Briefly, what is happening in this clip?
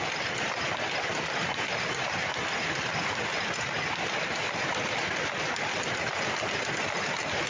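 Jute looms weaving hessian, many machines running together as a loud, dense, unbroken mechanical clatter.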